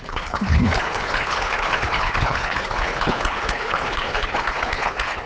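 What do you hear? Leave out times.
Audience applauding.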